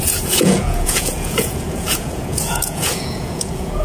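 Paper and cardboard cut-outs on sticks rustling and clicking as they are handled and sorted into holders. About half a second in comes one short, loud cry that falls in pitch.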